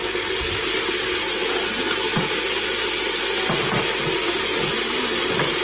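Steady rushing hiss of an electric kettle heating water, with a few light knocks of items being handled in a cupboard about three and a half seconds in and again near the end.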